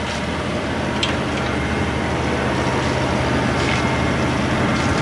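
TOS BU28 universal cylindrical grinder running without load: a steady machine hum with a few faint ticks, growing a little louder.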